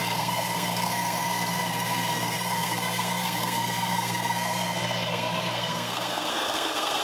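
Stainless-steel jar countertop blender running steadily as it blends a thick açaí and banana smoothie. Its low hum drops away about six seconds in.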